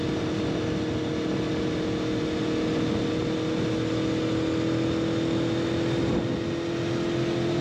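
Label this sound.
motorcycle engine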